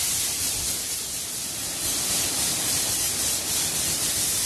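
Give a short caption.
Automatic rollover car wash spraying water over a car with a steady hiss.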